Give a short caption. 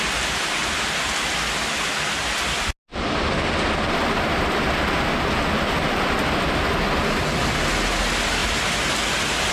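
Heavy rain pouring down steadily, a dense even hiss.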